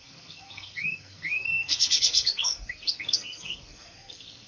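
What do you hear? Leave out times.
Caged European goldfinch and canary calling: many short, rising chirps in loose clusters.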